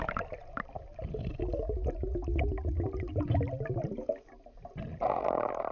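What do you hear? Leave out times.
Underwater gurgling and warbling water noise.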